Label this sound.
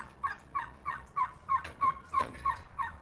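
bird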